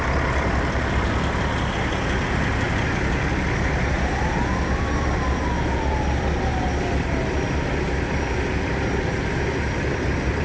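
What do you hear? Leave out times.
Steady low rumble of idling diesel semi trucks.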